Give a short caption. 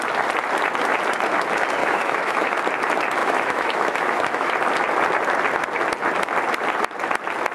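Audience applauding steadily, a dense mass of clapping.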